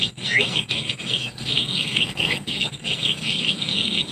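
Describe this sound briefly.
Dense, continuous high chirping and chattering of many small birds, with a few clearer whistled notes now and then.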